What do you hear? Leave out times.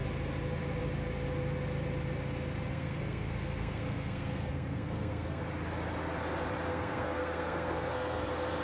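Unimog truck under way on a dirt track.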